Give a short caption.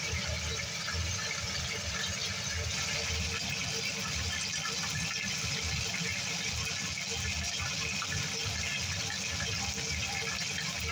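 Chicken frying in oil in a pan over medium-high heat.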